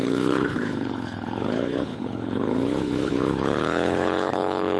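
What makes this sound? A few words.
motorcycle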